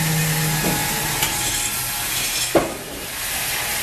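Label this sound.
band sawmill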